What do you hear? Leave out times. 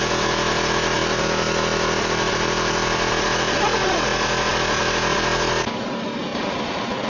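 A motor running steadily under the hiss of compressed air through a paint spray gun.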